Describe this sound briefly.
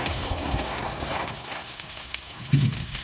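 Chicken pieces sizzling in a wire grill basket on top of a hot wood-burning tent stove.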